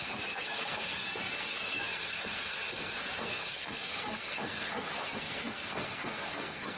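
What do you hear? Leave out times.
Steady running noise of a railway carriage on the rails.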